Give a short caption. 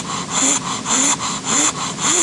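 Small long-haired dog snoring faintly in its sleep.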